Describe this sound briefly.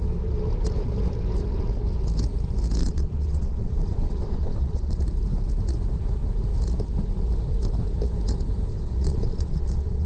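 Steady wind rush and rumble on a bike-mounted action camera's microphone as a road bike races along at about 28 mph, with faint ticks now and then.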